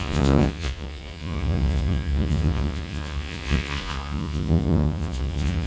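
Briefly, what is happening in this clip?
Downhill mountain bike ridden fast down a dirt trail: a steady rush of wind on the microphone, with tyres on dirt and a rattle of the chain and bike parts over bumps, swelling in several surges.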